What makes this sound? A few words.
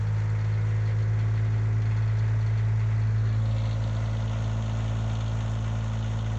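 engine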